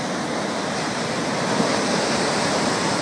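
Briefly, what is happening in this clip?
Ocean surf breaking and washing onto the shore: a steady rushing that swells and ebbs as the waves come in, with a few small knocks.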